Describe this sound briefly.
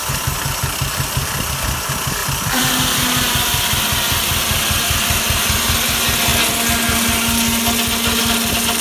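Case steam engine running under belt to a sawmill, its exhaust beating in a rapid, even rhythm. A higher hiss from the running mill rises and falls several times.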